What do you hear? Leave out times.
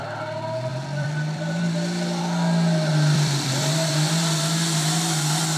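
Hot rod semi truck's diesel engine pulling a weight sled at full power.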